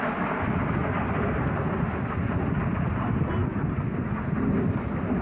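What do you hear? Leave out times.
Rolling rumble of the SpaceX F9R Dev1 test rocket exploding in flight, heard from the ground.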